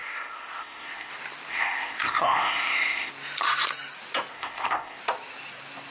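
Irregular sharp metal clicks and knocks from hand tools and parts being worked on a Case Ingersoll tractor's travel control linkage, where a rod end and jam nut are being threaded on. The loudest click comes about two seconds in, and a quick run of smaller clicks comes near the end.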